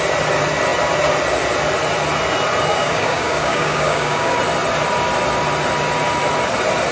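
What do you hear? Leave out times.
Hotel bathroom hair dryer on a coiled cord, running steadily while blow-drying hair: an even rush of air with a faint steady whine.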